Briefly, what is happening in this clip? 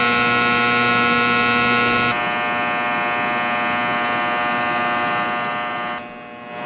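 A steady electrical hum made of many fixed tones.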